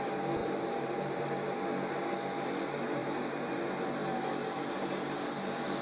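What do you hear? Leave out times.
NASA Super Guppy Turbine's four Allison 501 turboprop engines running as the aircraft taxis.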